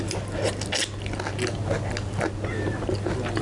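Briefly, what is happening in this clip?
Close-miked, open-mouthed chewing and lip-smacking of rice and vegetables, with many short wet clicks and smacks, while fingers mix rice in a steel plate. A steady low hum runs underneath.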